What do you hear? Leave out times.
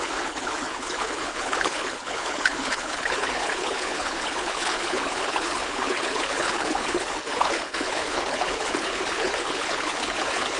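Shallow stream water running and trickling over rocks, steady throughout.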